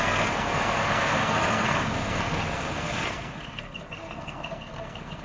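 Cab-over flatbed truck's diesel engine running, loud for about four seconds and then easing to a quieter rumble. From then on, short high beeps repeat about three times a second.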